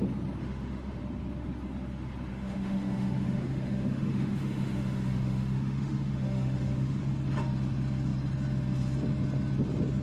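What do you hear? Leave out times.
Hydraulic excavator's diesel engine running steadily under working load, with a few sharp clanks from the machine as it works in the mud.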